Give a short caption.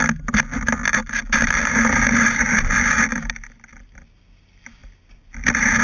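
Snowboard base sliding over packed snow, picked up through a board-mounted action camera.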